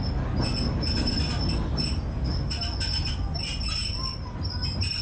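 Sydney O class electric tram running slowly on rails, its wheels squealing in a thin high note that comes and goes over a low running rumble, cutting off at the end.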